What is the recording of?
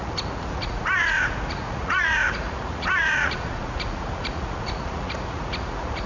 Soundscapes > Nature
Recorded that sound by myself with Recorder - H1 Essential